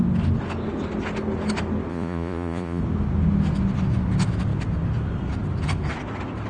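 Plastic 3x3 puzzle cube being turned by hand: irregular quick clicks and clacks as its layers snap round, some in close pairs, over a low rumble.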